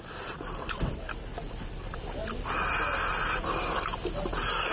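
Close-up eating sounds of a man chewing rice and meat pickle eaten by hand: wet chewing and lip smacks with a few sharp clicks, and two short hissing stretches, one about three seconds in and one near the end.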